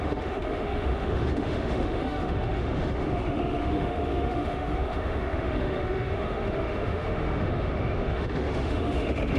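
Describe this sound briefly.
Onboard sound of a Traxxas RC truck driving over gravel: the motor's whine rises and falls with the throttle over a steady crunch and rattle from the tyres and chassis.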